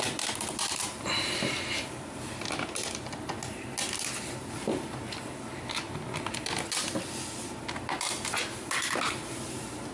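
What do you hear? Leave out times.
Scattered clicks and taps as an Asus GL502VT laptop's plastic bottom cover is pressed into place by hand and its screws are refitted with a screwdriver. The clicks come singly and in quick little clusters.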